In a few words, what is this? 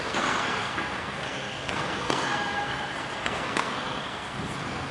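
tennis ball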